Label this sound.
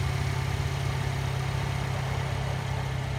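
truck engine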